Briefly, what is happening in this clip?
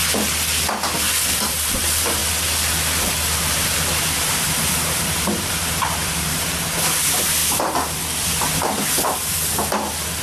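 Food sizzling in hot oil on a commercial wok range, over a steady low roar from the gas burners and hood.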